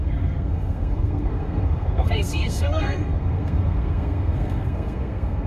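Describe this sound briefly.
Steady road and engine drone inside a car's cabin at highway speed, with voices talking indistinctly now and then.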